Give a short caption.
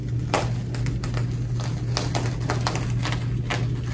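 Clear plastic carrier sheet being peeled off iron-on vinyl after heat pressing, giving faint scattered crackles and ticks.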